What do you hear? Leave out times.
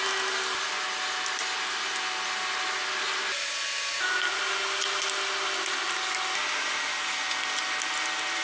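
Clear adhesive tape being pulled off the roll and pressed over the corners of a wooden dovetail box.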